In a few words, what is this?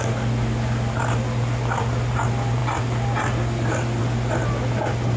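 scissors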